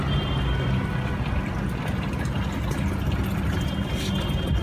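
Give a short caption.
Water trickling and pouring in a rooftop automatic irrigation and drainage system, over a steady low hum.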